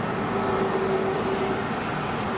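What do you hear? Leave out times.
Airbus A340's four jet engines passing low overhead on approach with landing gear down.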